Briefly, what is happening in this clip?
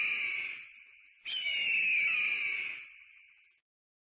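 A bird of prey screaming.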